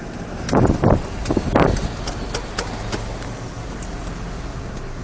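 Steady low rumble of a car on the move, heard from inside, with three loud knocks in quick succession about a second in and a few fainter clicks.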